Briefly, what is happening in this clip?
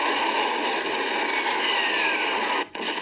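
Heavily distorted soundtrack of old war footage heard through a screen's speaker: a jet aircraft's steady noisy roar, a falling whistle.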